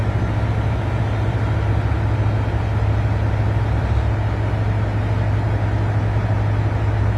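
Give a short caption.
Diesel engines of heavy mining machinery (haul trucks, excavator, bulldozer) running together as a steady low drone.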